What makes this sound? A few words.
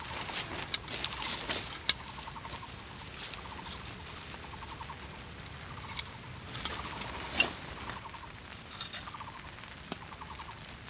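clicking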